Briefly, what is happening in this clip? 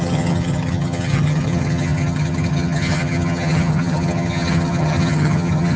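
Race-prepared C2 Corvette Sting Ray's V8 running loud through its race exhaust, idling with several short throttle blips that briefly raise the pitch.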